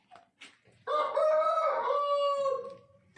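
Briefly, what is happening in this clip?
Aseel roosters crowing.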